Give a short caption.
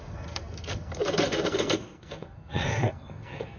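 Metal mail-slot flap clattering and paper envelopes rustling as mail is pushed through the slot and shoved back out, in three short bursts.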